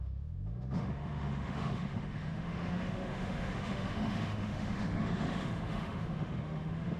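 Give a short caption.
Snowmobile engine idling.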